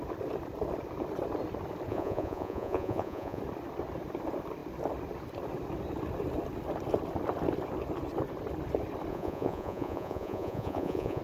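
Steady rumbling noise of a vehicle moving slowly along a rough dirt track, with small crackles from the tyres and wind on the microphone.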